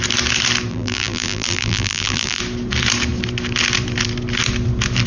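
A small stickerless plastic 3x3 keychain speedcube being turned quickly by hand, its layers clicking and clacking in fast irregular runs with short pauses; it turns smoothly.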